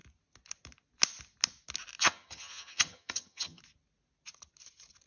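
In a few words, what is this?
foil wrapper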